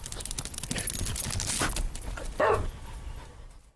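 A dog snuffling and panting, then one short bark about two and a half seconds in, which is the loudest sound; it fades out just before the end.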